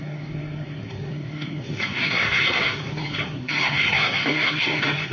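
A kitchen utensil scraping and clinking against a dish while stuffing ingredients are added and stirred. It comes in two scratchy stretches made of many quick strokes, starting about two seconds in, over a steady low hum.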